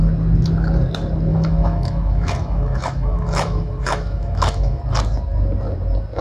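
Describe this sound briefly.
Close-up crunching as a person bites and chews crisp raw Chinese cabbage leaf.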